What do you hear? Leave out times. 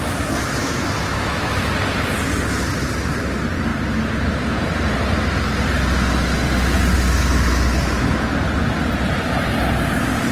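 City street traffic: cars passing.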